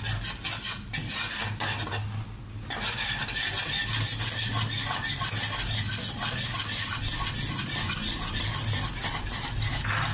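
Spoon stirring hot, just-boiled milk in a non-stick pot, scraping round the pan in quick continuous strokes, with a short pause about one and a half seconds in. The milk powder is being stirred in to keep lumps from forming.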